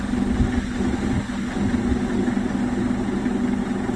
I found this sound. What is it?
Sound effects > Vehicles
final bus 18
finland, bus, hervanta